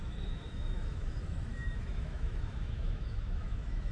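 Outdoor city street ambience: a steady low rumble, with a few faint, short high chirps.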